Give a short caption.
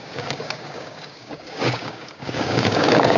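Dry, root-bound plant with its potting soil being handled and pushed into a black plastic garbage can.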